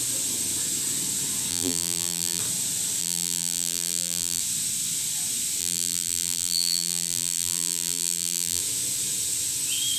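Steady background hiss with no clear activity sound, a faint tap about one and a half seconds in, and two brief faint high chirps near the end.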